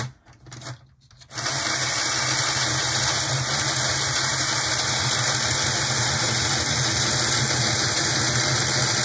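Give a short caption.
Small clicks and scrapes of handling parts on the bench.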